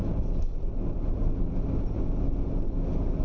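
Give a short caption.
Optare Solo bus with its MAN diesel engine running, heard from inside the passenger saloon.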